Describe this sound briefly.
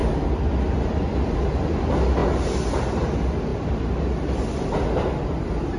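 New York City subway A train running past the station platform: a loud, steady rumble with a clatter of wheels over the rail joints and a few sharp clacks.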